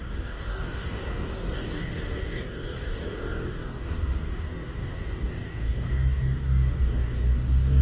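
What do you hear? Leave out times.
Steady low traffic rumble, with a motor vehicle passing along the road.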